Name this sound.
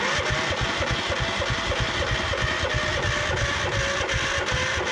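riding mower engine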